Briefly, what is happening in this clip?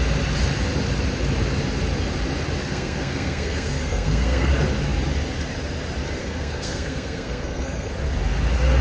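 City bus engine and drivetrain heard from inside the passenger cabin: a steady low rumble that swells and eases as the bus accelerates and slows.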